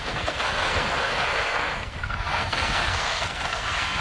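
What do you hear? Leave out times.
Wind rushing over a GoPro's microphone during a downhill ski run, a steady low rumble.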